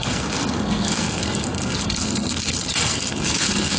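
Plastic packaging crinkling as a gloved hand rummages in a cardboard box, with two sharp clicks about three seconds in and half a second later, over a steady low hum.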